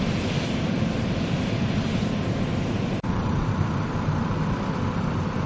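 Car-carrier wagons of a train rolling along the track, making a steady rumble with a noisy hiss. A little over two and a half seconds in, the sound cuts abruptly to a different steady noise with a faint hum.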